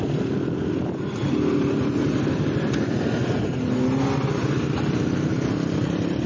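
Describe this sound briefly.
Old Honda motorcycle's engine running under the rider at low city speed, its pitch rising and falling a few times as the throttle is worked through a turn, with wind and street traffic around it.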